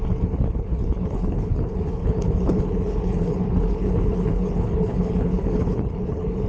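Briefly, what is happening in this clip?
Wind rumbling over the microphone of a handlebar-mounted action camera on a road bike at about 25 mph, with road and tyre noise under it. It is steady, with no clear breaks.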